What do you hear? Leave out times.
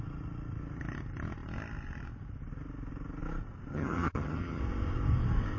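Yamaha WR450F single-cylinder four-stroke dirt bike engine running under way on the road, revving up through the gears with rising pitch sweeps, with wind noise on the bike-mounted camera.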